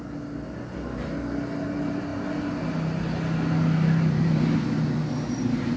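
A vehicle's engine hum that grows louder, is loudest about four seconds in, then eases off again.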